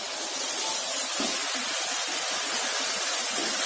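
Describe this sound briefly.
Steady sizzling hiss of tamarind water cooking in hot oil with fried orange peel in a kadai, stirred with a ladle.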